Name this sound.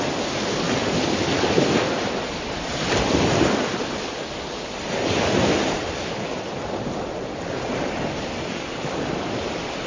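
sea waves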